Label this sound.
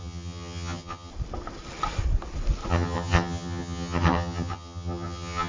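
frying pan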